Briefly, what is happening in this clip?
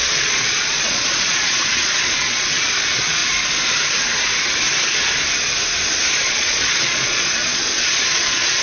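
Steady faint background hiss with no distinct events.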